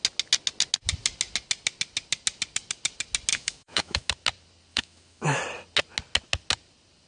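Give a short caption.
Flint and marcasite struck together over and over to throw sparks onto tinder.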